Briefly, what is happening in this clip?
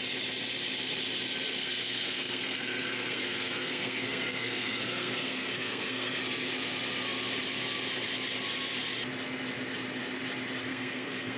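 N-scale model freight train running on the layout: a steady mechanical whirr and fine clatter of locomotive motors and small wheels on the rails.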